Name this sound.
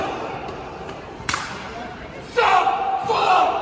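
military drill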